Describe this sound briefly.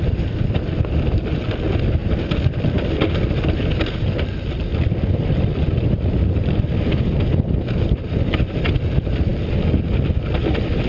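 Steady wind rush on the microphone of a mountain bike descending a loose dirt and gravel track, with tyre noise and scattered knocks and rattles from the bike over rough ground.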